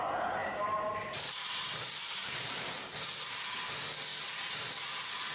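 Airsoft gun's gas rushing out in a steady hiss, starting about a second in and lasting about four seconds, with a brief dip partway through.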